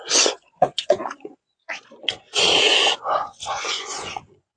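A person eating rice and fish curry by hand, close to the microphone: wet mouth smacks and chewing clicks, then two short, loud breathy bursts about halfway through.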